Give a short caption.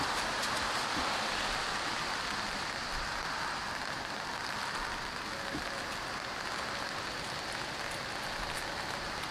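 Steady summer rain falling, a continuous hiss.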